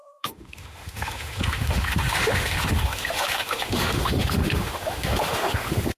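Stream water splashing and rushing as hands grab a large carp in shallow water, a busy choppy wash of small splashes. It starts about half a second in and cuts off abruptly near the end.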